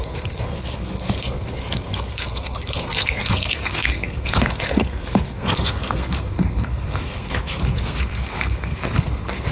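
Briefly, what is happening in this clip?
Chihuahua puppy chewing and licking wet food out of a plastic food tray.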